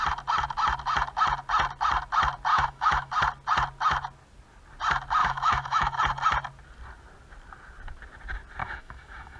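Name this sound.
footsteps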